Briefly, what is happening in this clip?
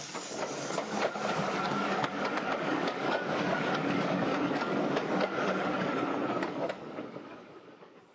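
BR Standard Class 4 4-6-0 steam locomotive 75014 passing close by under steam.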